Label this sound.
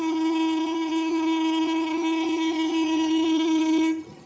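train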